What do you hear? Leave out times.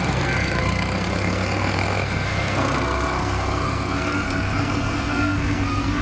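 Car engine idling with a steady low rumble.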